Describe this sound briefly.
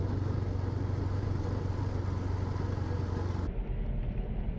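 Motorcycle engine running on the move, a loud steady drone mixed with road and wind noise.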